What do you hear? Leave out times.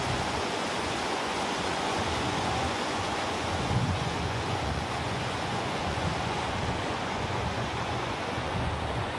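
Fast-flowing river rushing steadily over rocks, with an uneven low rumble underneath.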